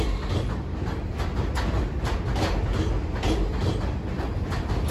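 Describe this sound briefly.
New York City subway train running through the station, its wheels clacking sharply and rapidly over rail joints above a heavy rumble.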